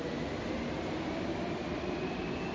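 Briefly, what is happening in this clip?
Madrid Metro electric train accelerating: the traction motor whine climbs steadily in pitch over loud running noise.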